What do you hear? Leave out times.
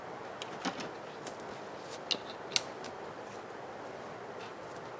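A handful of sharp, irregular clicks and crisp snaps over a faint steady outdoor hiss, from a person moving about on snow beside a pole-and-tarp shelter.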